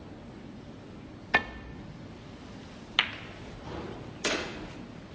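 Snooker balls clicking during a shot: three sharp knocks, about a second and a half apart, the first with a short ring and the last softer and more drawn out.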